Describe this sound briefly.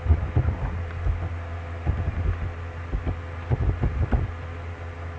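Computer keyboard typing.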